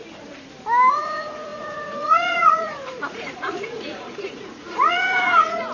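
Cats yowling (caterwauling) in a standoff before a fight: two long, drawn-out, wavering yowls, the first rising slightly and lasting over two seconds, the second starting near the end.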